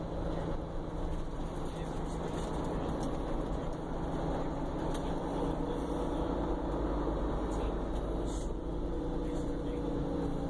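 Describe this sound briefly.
Cabin sound of a Prevost commuter coach under way: steady diesel engine and road rumble. The engine note rises and falls through much of the ride as the bus speeds up and slows.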